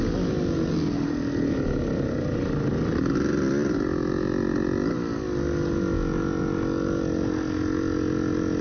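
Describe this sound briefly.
Yamaha YZ dirt bike engine running at low speed, its pitch rising and falling with the throttle before holding fairly steady.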